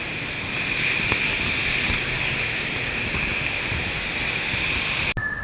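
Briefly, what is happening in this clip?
Steady rushing outdoor ambience of wind and street noise, played back at double speed.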